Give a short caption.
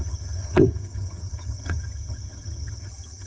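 Several heavy thuds as a felled log is rolled and set down on the forest floor, over a steady high drone of insects.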